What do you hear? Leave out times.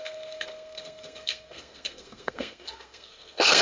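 Airsoft AK-74M rifle firing on full auto close to the microphone.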